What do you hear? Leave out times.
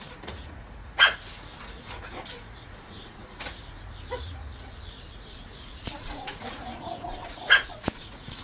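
Red-crested turacos moving about their perches: soft wing flaps and scattered light knocks.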